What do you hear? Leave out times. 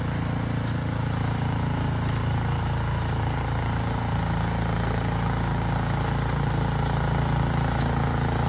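Cub Cadet 3X three-stage snow blower's engine running steadily under load while its augers and impeller throw snow out of the chute, growing louder as the machine comes closer.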